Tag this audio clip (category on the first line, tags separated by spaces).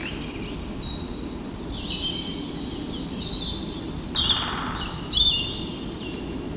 Soundscapes > Nature
alice-holt-forest weather-data soundscape modified-soundscape phenological-recording raspberry-pi sound-installation natural-soundscape nature data-to-sound field-recording Dendrophone artistic-intervention